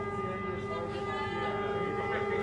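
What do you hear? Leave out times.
Conch shells (shankha) blown in one long, steady note that wavers slightly, over crowd voices.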